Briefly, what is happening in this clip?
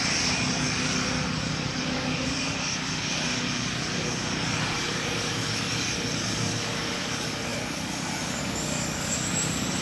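Propeller engines of two aerobatic planes, an Extra 300S and an MX-2, droning overhead as they fly in formation.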